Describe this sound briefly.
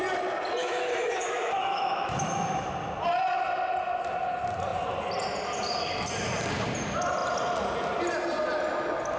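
Futsal ball being kicked and bouncing on the indoor court in a run of sharp knocks, mixed with players' and spectators' shouts, all echoing in a large sports hall.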